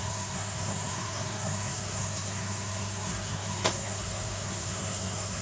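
Steady electric hum of pond air pumps running, with a low mains-pitched drone and a light hiss, and a single sharp click about three and a half seconds in.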